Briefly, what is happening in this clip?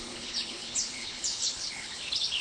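Jungle night ambience recording.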